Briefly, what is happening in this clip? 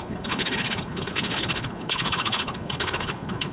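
Irregular metallic scraping and clicking as a pipe fitting is worked by hand on the steel lid of a band saw's hydraulic tank, over a steady low hum.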